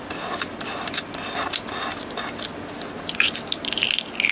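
Fingertips rubbing and rolling dried liquid masking fluid off a sheet of card: a run of short, scratchy rubbing sounds, busier in the second half.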